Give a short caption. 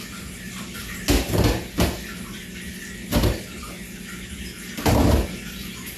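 Scissors cutting through packing tape on a cardboard shipping box.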